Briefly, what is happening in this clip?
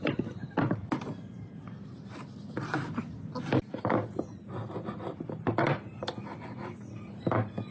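Scattered sharp knocks and clicks of wooden blocks and hand tools (steel square, tape measure, marking gauge) being handled and set down on a wooden workbench, with some rubbing and scraping of marking out.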